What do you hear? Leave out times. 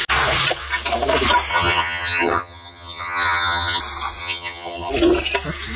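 A perforated steel ladle stirring raw prawns through hot, sizzling masala in a large metal cooking pot, scraping against the pot.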